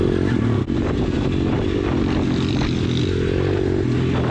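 Pit bike engine running steadily under way on a dirt trail, heard from the rider's seat, with a short break about a second in.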